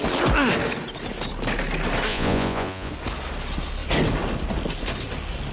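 A loud, sudden gunshot about a third of half a second in, with a second heavy hit about half a second in, then weaker knocks and thuds; the shot wounds a man in the rigging of a sailing boat.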